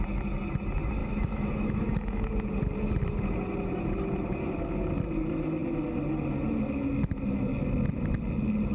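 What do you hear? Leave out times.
Heavy wind rushing over the microphone of a bike-mounted camera on a fast descent of a paved mountain road.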